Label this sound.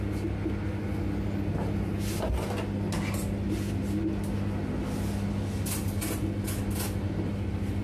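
litter box motor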